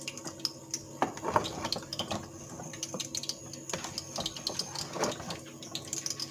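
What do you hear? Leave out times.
Cooking oil heating in a small frying pan on an induction cooktop, brought up to frying temperature.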